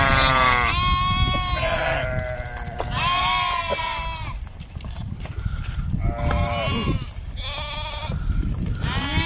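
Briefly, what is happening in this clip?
A flock of Harri sheep, ewes and their lambs, bleating over and over, many overlapping calls of different pitches, some high and some low.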